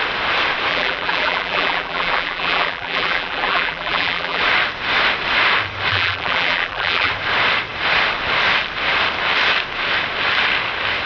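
Rhythmic hissing, scraping noise swelling and fading about twice a second. A low hum comes in briefly twice in the middle and once near the end.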